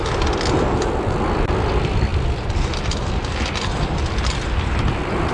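Wind rushing over a moving microphone and bicycle tyres rolling on asphalt as an SE Bikes Boston Ripper is ridden in a wheelie, with a few light clicks scattered through.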